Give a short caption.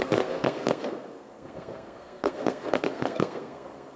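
Aerial firework shells bursting in quick volleys.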